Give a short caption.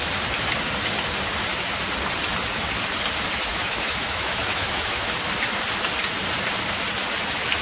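Soft, steady rain pattering on a zinc metal roof: a dense, even patter of drops that does not let up.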